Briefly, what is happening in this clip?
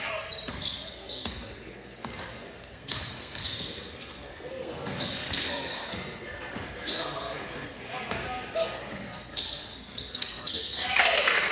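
A basketball bouncing on a hardwood gym floor as it is dribbled, amid voices of players and spectators echoing in a large gym.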